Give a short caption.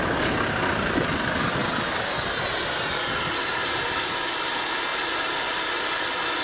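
Diesel semi-truck hauling a bulk-powder tanker trailer idling steadily close by.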